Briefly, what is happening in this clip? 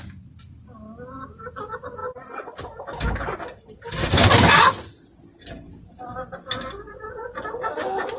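Domestic hens murmuring and clucking softly on the roost.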